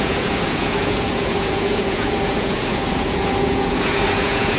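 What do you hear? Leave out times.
Steady running noise of quilt-factory machinery, among them high-speed quilting machines: an unbroken mechanical din with a steady humming tone.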